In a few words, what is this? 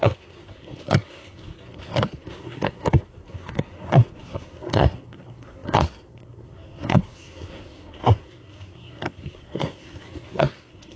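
slime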